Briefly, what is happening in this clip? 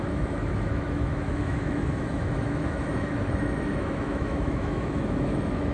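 Steady drone of jet aircraft engines and auxiliary power units around an airport apron, with a constant low hum and no single event standing out.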